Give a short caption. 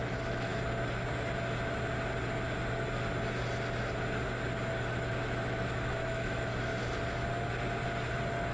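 Electric fireplace running.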